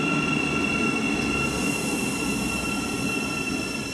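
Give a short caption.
A train running through a station. A steady high whine of several tones comes first.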